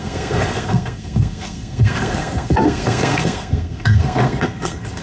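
A large, lightweight hard-shell suitcase being handled and tipped over on carpet: a few dull knocks of the shell and wheels, the loudest about two, three and four seconds in, with a rubbing swish of a hand across the plastic shell around the middle.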